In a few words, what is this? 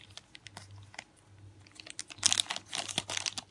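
plastic bag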